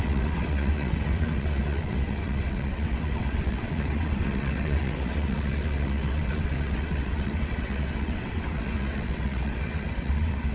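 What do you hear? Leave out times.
A CSX freight train's open-top hopper cars rolling past close by: a steady, heavy rumble of steel wheels on the rails.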